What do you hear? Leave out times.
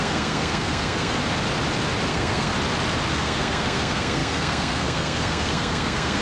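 Steady rush of wind over the microphone of an AutoGyro MTOfree open-cockpit gyroplane in flight, with a low, even engine drone underneath.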